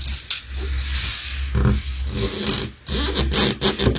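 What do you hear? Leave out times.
Starburst chew's wax-paper wrapper being picked open and unwrapped by fingers.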